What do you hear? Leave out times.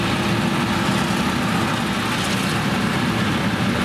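Claas Jaguar 970 forage harvester with its MAN V8 engine working under load as it chops standing maize, a loud steady drone with the rush of the chopper and crop spout.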